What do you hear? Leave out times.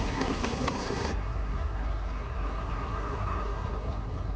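Class 37 diesel locomotive engine working.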